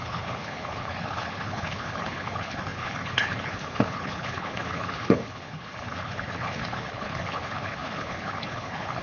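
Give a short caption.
Stew simmering steadily in a stainless steel pot on the stove.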